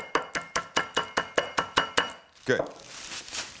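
Tortilla chips in a plastic zip-top bag being pounded on a wooden cutting board and crushed to crumbs, rapid knocks about six or seven a second that stop a little over two seconds in.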